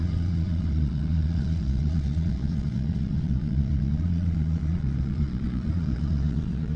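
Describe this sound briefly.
Union Pacific diesel-electric freight locomotives working hard up a grade: a steady, deep engine drone, with the freight cars rolling past on the rails.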